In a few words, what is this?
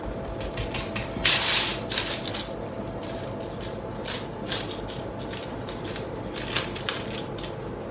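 baking paper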